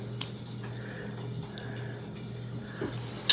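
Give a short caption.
Pop Rocks candy crackling in glasses of water: faint, scattered little clicks and pops.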